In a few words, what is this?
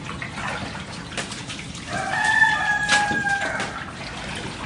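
rooster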